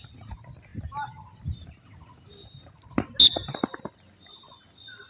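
One short, sharp whistle blast about three seconds in, a coach's sports whistle signalling the players in a training drill.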